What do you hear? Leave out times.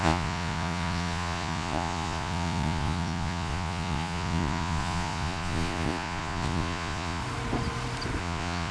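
Dump truck's diesel engine running at raised revs to drive the tipper hoist as the body lifts and the load of dirt slides out.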